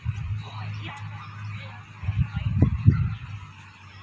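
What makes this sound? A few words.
dog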